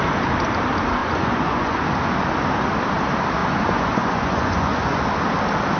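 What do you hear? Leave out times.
Road traffic on a multi-lane city avenue.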